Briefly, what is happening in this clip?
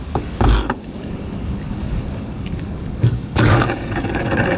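Sharp metallic clicks and knocks as a small model-airplane engine and its fittings are handled and adjusted by hand.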